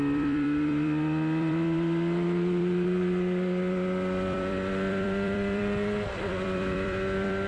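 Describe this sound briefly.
Yamaha RD350 two-stroke parallel-twin engine in a Cagiva Mito motorcycle at racing speed, its pitch climbing steadily under throttle and dropping at each gear change.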